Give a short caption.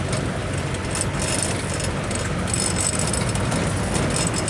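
Vehicle engine running while driving over a rough dirt track.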